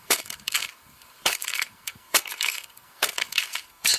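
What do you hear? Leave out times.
Chunky sneaker soles stomping on a die-cast metal model Ferrari on gritty ground.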